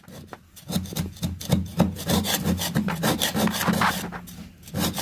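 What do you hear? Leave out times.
One-inch metal mud knife scraping WD-40-softened tar paper off a hardwood floor in short, rapid strokes.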